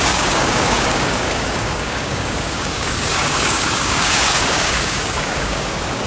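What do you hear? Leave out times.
Ocean surf breaking and washing up a sandy beach.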